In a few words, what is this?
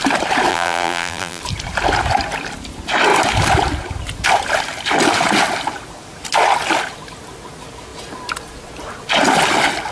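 water splash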